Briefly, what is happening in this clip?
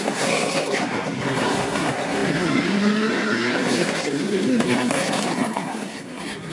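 Radio-controlled monster truck's motor revving up and down as it drives and spins on gravel, with a crowd talking.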